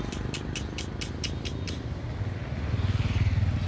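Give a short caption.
Street traffic with motorbikes passing.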